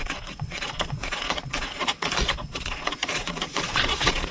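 Irregular small clicks and taps as a hand tool backs the 7 mm screws out of a car's plastic steering column cover.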